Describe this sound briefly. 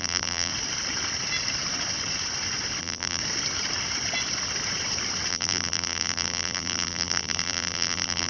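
Steady morning countryside ambience: a trickle of running water under a continuous high-pitched drone, with faint chirps here and there.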